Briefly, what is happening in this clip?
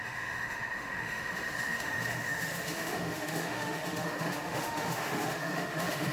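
Thermomix TM6 food processor running at speed 7, its blade grinding the dried fish-broth mixture and coarse salt in the steel jug.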